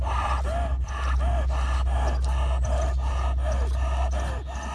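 Dog panting rapidly, about three breaths a second, with short whines between breaths: the dog is worked up at the sight of a fisher.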